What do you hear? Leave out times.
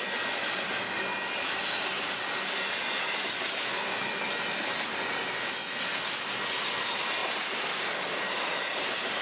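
Union Pacific double-stack intermodal container cars rolling past: a loud, steady rush of steel wheels on the rails.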